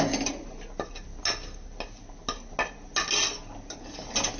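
Steel ladle stirring thick curry in a stainless steel pressure cooker, clinking against the pot several times. The sharpest knock comes about one and a half seconds in, and a few quicker clinks follow around three seconds in.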